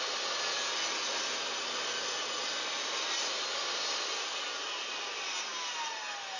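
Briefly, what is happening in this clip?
DeWALT DWE7485 table saw running and cutting a groove in a wooden board.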